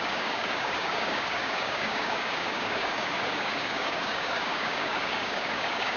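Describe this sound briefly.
Small forest stream splashing down a little cascade over rocks: a faint, steady, even rush of running water.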